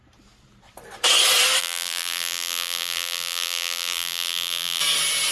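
Angle grinder with a thin cut-off wheel starting about a second in, its whine climbing quickly to a steady high pitch, then cutting into a metal piece clamped in a bench vise; loud and steady.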